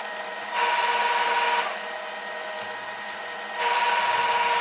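Hose-fed tailor's steam iron releasing steam in two hissing bursts of about a second each, the second about three seconds after the first, over a faint steady hum.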